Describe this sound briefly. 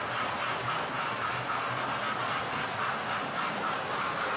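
Model railway trains running round the layout: a steady whirring rattle of locomotive motors and wheels, with fast continuous ticking over the track.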